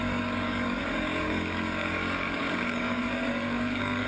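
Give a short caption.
Citroën 2CV cross race car's air-cooled flat-twin engine running hard under racing load, heard from inside the cabin, its revs rising and falling as the driver accelerates and lifts off, with a few short dips in engine note.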